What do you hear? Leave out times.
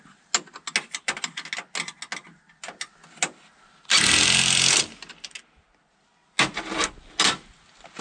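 Cordless impact tool hammering on the bolts of a new flange bearing on the conveyor shaft.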